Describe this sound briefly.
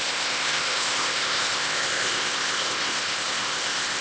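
Freshly washed, wet spinach sizzling steadily in hot oil and frying onions in a pan.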